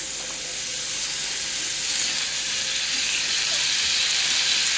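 Onion half-rings frying in hot vegetable oil in a frying pan: a steady sizzle that grows slightly louder.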